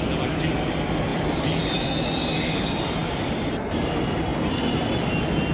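Electric metro train moving slowly along a station platform, with a steady low hum and a high squeal from about one and a half seconds in. The sound changes abruptly about three and a half seconds in, then goes on as general platform and train noise.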